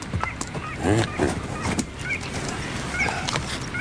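Waterfowl calling: several short goose-like honks spread over the first two seconds, with small high chirps behind them.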